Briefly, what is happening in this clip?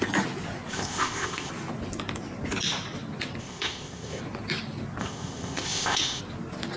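Hands handling a small crocodile-embossed calfskin handbag and packing small bottles into it.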